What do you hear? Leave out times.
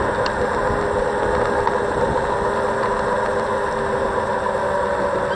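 Xiaomi Mijia M365 electric scooter riding along a paved path. Its hub motor gives a steady whine of a few tones that drift slowly in pitch with speed, over the noise and rattle of the ride picked up by a camera mounted on the scooter.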